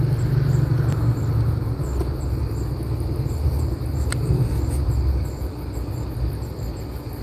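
Evening insects chirping, short high chirps repeating steadily, over a low steady rumble.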